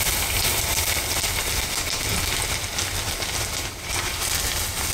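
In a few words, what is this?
frying oil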